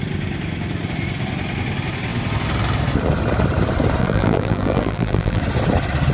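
Motorcycle engine running as the bike rides along a road, with wind and road noise at the handlebar-mounted camera. It gets louder about halfway through.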